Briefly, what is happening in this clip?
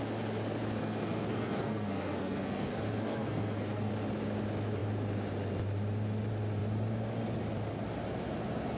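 Steady drone of an Embraer T-27 Tucano turboprop's engine and propeller in flight, with rushing air noise.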